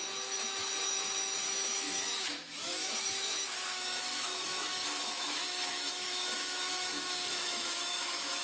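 Cordless drill running at speed with an attachment pressed against the engine bay's sheet metal, stripping old seam sealer: a steady motor whine over a rasping hiss. The trigger is let go for a moment about two and a half seconds in, then the drill runs on.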